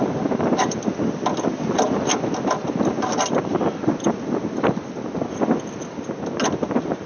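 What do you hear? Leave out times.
Hand work on a bus's air brake valve fittings.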